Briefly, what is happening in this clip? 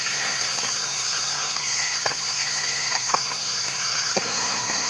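Shallow forest stream trickling and splashing over rocks, a steady running-water sound, with a steady high-pitched whine over it.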